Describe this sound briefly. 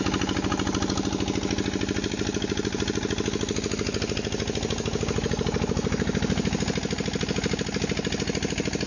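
Irrigation pump engine running steadily with a fast, even chugging, with water rushing through the channel underneath.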